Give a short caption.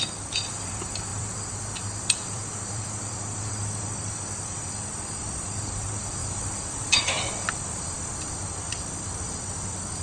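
Scattered sharp metallic clicks, about fifteen at irregular intervals, from a hand-cranked winch being worked to haul up a tower on a rope. Steady high-pitched insect chirring runs underneath.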